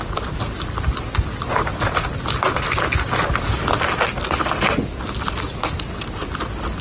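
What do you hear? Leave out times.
Guinea pigs crunching and chewing dry pellets from a bowl: many quick, quiet crunches in an irregular stream.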